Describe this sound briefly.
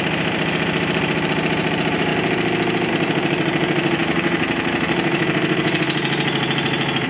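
Stuart triple expansion model steam engine running on high-pressure compressed air, with only its high-pressure and intermediate cylinders connected. It gives a rapid, even train of exhaust beats at a steady speed.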